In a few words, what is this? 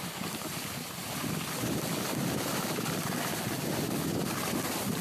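wind noise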